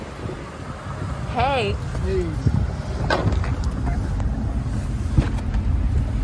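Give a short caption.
A person opens a pickup truck's rear door and climbs into the back seat: handle and latch clicks and seat rustling over a low engine rumble inside the cab.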